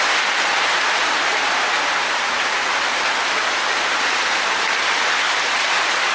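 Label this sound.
wind in leaves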